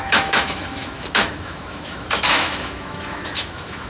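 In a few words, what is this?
birdcage work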